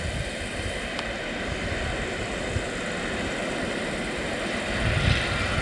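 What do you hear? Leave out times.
Classic EN57 electric multiple unit approaching along the line.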